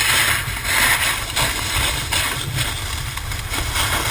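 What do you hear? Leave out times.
Snowboard sliding and carving over packed snow.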